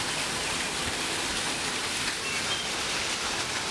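A small waterfall splashing steadily over rocks.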